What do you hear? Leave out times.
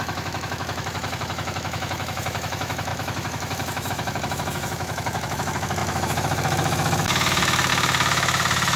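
Shrachi mini power tiller's engine running steadily while it pulls a loaded trolley.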